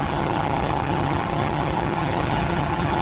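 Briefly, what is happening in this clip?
Vehicle engines idling: a steady drone with a constant hum.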